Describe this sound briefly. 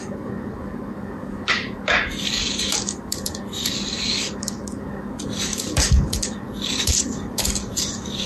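A small blade cutting and scraping into soap packed in kinetic sand, with sand crumbling away: many short, irregular, crisp scratching and crunching strokes, and a few dull knocks.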